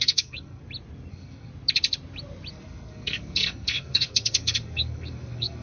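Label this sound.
shrike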